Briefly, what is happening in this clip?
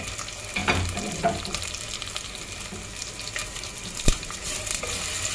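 Sliced onions sizzling in hot oil in an earthenware pot while a wooden spoon stirs them.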